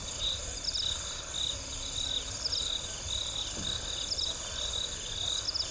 Chikuni Mission, Monze, Zambia - night sounds...
…night sounds near Chikuni Mission…